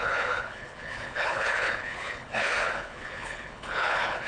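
A woman breathing hard from exertion during a dumbbell workout. She takes four loud, rasping breaths, about one every second and a half, in time with her reps.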